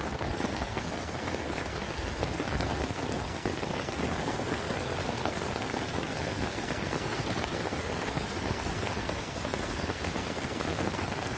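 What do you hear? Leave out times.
Heavy rain falling steadily on wet brick paving, grass and trees: a dense, even rush of drops that holds at one level throughout.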